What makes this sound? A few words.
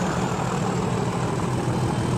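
diesel locomotive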